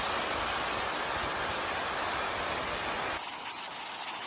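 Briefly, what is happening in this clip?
Steady rushing storm noise outdoors, the even roar of wind and weather with a gusty low rumble.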